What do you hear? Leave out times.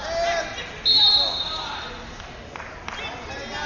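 Busy tournament-hall ambience: voices and shouts of coaches and spectators echoing in a large hall, with short, high, steady referee-whistle blasts from the mats, four of them.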